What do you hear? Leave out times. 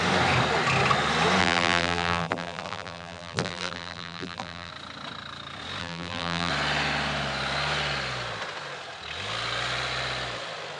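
Dacia Duster 4x4's engine revving up and easing off in several long swells as the SUV crawls over bumpy ground with a wheel lifted.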